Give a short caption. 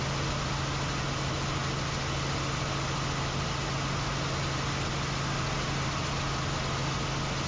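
Helicopter engine and main rotor in flight, heard from inside the cabin: a loud, steady drone with a strong low hum.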